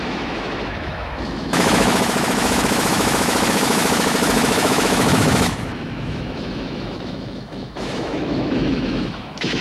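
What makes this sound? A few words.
machine gun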